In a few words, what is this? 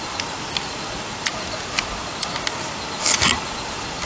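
clicks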